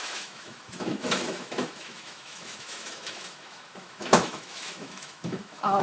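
Kitchen handling noises: rustling and clattering as things are picked up and moved, with one sharp knock a little over four seconds in, the loudest sound.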